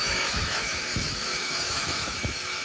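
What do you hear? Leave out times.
Hitachi PU150FA universal woodworking machine running steadily while a block of timber is fed along its fence.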